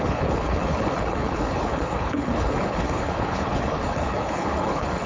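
Vehicle on the move: a steady low rumble of engine and road noise, with one sharp click about two seconds in.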